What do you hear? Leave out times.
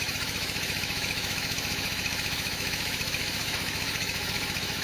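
Band sawmill running steadily as its blade cuts a long slab from a large log.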